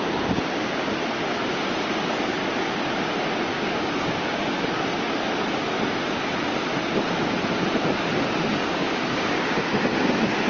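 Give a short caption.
Surf from a hurricane swell breaking on the beach: a steady, dense rush of rolling whitewater.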